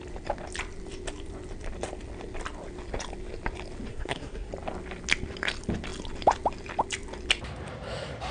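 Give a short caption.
Close-miked eating: a person crunching and chewing fried food, bites and chews crackling quickly one after another.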